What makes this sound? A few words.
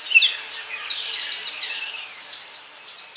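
songbirds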